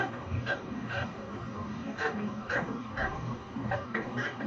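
Scissors cutting through lining fabric, a series of short snips about every half second at an uneven pace.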